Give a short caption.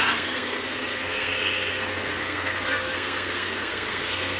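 Outdoor park ambience.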